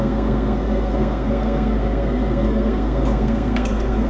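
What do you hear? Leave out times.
Steady machine hum: several fixed tones over a fan-like whir, unchanging in level.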